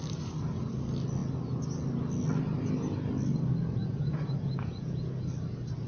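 Outdoor background noise: a steady low rumble with faint high chirps scattered over it, and a quick run of small, evenly spaced ticking chirps in the middle.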